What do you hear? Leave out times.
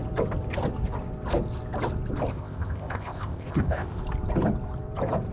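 Ambient sound aboard a fishing boat on open water: a steady low rumble of wind and water with a faint even hum, broken by many small knocks and clicks.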